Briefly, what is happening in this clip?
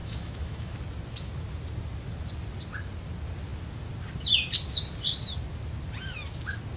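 Wild birds chirping and calling in short high notes.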